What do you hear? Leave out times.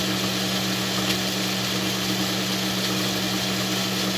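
Metal lathe running with a steady, even hum from its motor and drive, turning down a small workpiece as the carriage advances under power feed. It runs smooth and consistent, with no change in pitch.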